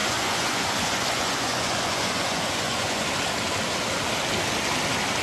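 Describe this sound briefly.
Mountain stream rushing.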